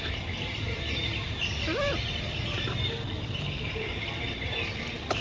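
Outdoor background of small birds chirping, with a low rumble underneath. One short call that rises and falls about two seconds in, and a couple of sharp clicks near the end.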